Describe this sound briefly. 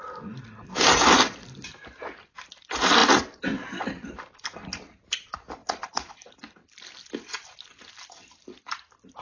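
Mouth-close eating of thick zhajiangmian wheat noodles: five loud slurps as mouthfuls of noodles are sucked in, with chewing between them.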